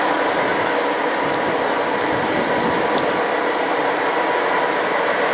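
Steady mechanical whirring and hiss from a train standing at the station, with a faint steady whine over it.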